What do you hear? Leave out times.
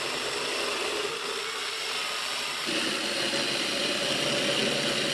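Black+Decker cordless drill spinning a polishing wheel against a small metal rod, running steadily.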